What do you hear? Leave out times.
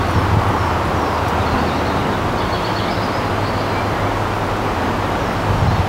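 Small birds chirping repeatedly over a steady low rumble from a distant approaching diesel locomotive.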